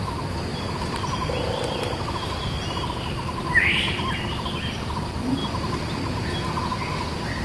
水上, 桃米里 Nantou County - birds sound
In the woods, birds sound
Zoom H2n MS+XY
Puli Township, 水上巷, 19 April 2016